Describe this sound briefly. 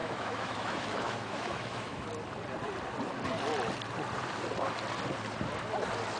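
Boat under way: a steady engine hum under water rushing and splashing along the hull, with wind buffeting the microphone.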